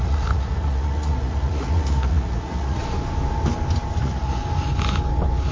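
Steady low rumble of a sportfishing boat running at idle on the open sea, with a thin steady whine over it that stops shortly before the end and a few light knocks.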